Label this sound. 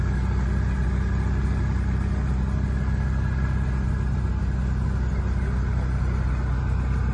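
car engine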